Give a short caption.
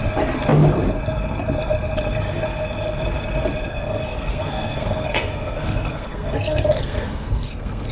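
A full stainless steel kitchen sink draining down its plug hole, the water swirling and gurgling steadily; the drain now empties freely after the waste pipe was cleared.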